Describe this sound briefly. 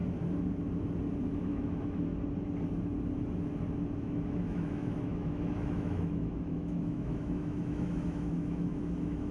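ATR 220 diesel multiple unit under way, heard from the driver's cab as a steady engine drone with running noise.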